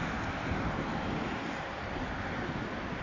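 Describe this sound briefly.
Airbus A320neo airliner passing low overhead on landing approach. Its engine whine glides down in pitch as it goes over.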